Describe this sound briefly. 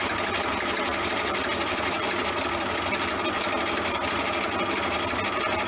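Bernina 1008 sewing machine running steadily on a zigzag stitch, sewing chiffon ribbon onto fabric paper, with a rapid, even rhythm of stitches.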